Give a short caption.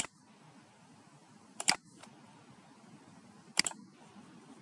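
Computer mouse clicks.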